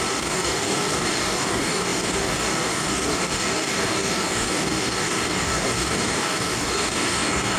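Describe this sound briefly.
Industrial plant machinery running steadily: an even roar with a few thin, steady high-pitched whines over it.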